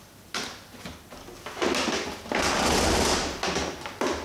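A plastic Melitta fully automatic coffee machine being handled and turned round on a stone countertop: a few knocks, then a longer scraping slide of the machine that is loudest about two and a half seconds in, with a cloth rubbing on the casing.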